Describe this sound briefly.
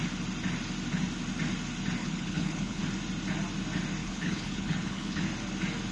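Steady low mechanical hum throughout.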